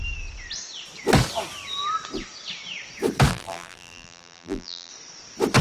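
Shin kicks striking a banana tree trunk: sharp thuds about two seconds apart, the last a quick double. Chirping birds call in the background.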